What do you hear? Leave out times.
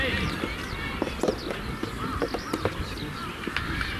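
Distant voices and shouts of players across outdoor soft tennis courts, with scattered sharp pops of soft tennis balls being hit or bounced.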